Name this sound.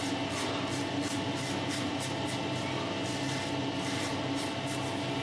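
safety razor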